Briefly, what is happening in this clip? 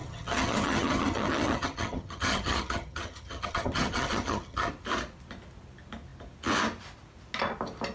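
Hand file rasping over cured body filler on a truck dash pad.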